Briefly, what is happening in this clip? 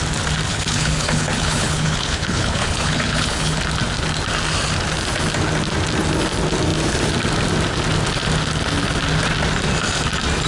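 Trike tyres rolling over gravel: a steady crackling crunch with many small clicks, over a low steady hum.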